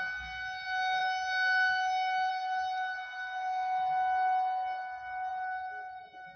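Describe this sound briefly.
Federal Signal 2001-130 rotating outdoor warning siren sounding a steady single tone.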